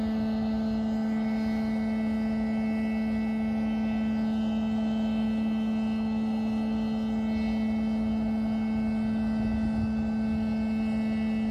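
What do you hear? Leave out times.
Jet turbine noise on a flight line: a steady, loud hum with a stack of higher whining tones that does not change.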